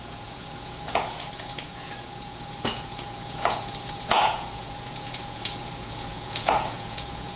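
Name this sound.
knife chopping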